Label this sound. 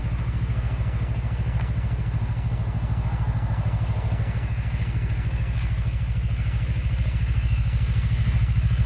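motorcycle engine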